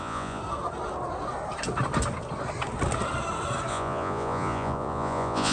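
A large flock of white laying hens clucking together in a continuous chatter, with a few sharp clicks and knocks, the loudest just before the end.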